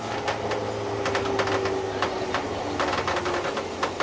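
JR East 201 series electric train running, heard from inside the passenger car: a motor whine that slowly falls in pitch over a low hum, with frequent sharp clicks and rattles from the wheels and car body.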